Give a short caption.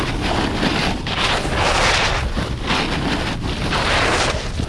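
Wind buffeting the microphone in a steady low rumble during a fast snowboard descent, with the board's edges scraping over the packed snow in repeated swells of hiss as it turns.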